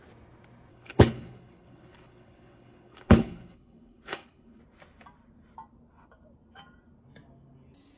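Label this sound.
cake tin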